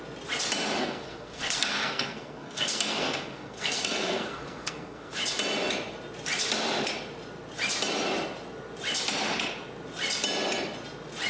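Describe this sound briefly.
Abrasive chop saw cutting through a steel bar.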